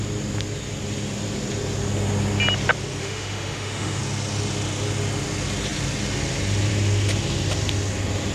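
Distant diesel locomotives of an approaching freight train: a steady low engine drone that swells about two and a half seconds in and again near the end, with a brief high chirp about two and a half seconds in.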